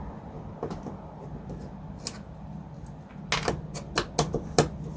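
Small plastic and metal clicks and taps from a hex driver being fitted to small screws on an RC rock crawler's chassis. There are a few single clicks at first, then a quick scattered run of them in the last two seconds.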